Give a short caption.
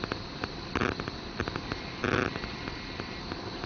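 Rustling and scraping close to the microphone.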